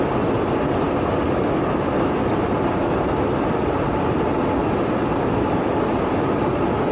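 Steady in-flight noise inside a KC-135 Stratotanker: a constant rush of airflow and jet engine noise, unchanging throughout.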